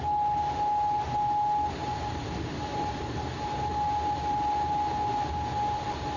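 A thick stream of liquid pouring from a tipped steel bowl into a large steaming stockpot, a steady rush of noise, over a constant high-pitched hum.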